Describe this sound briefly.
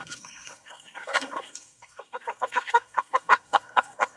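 A flock of young chickens clucking and peeping.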